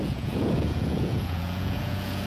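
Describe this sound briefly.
Caterpillar wheel loader's diesel engine running and revving as it digs and loads, with a faint high whine rising and falling.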